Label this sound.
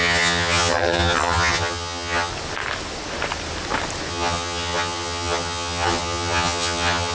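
footsteps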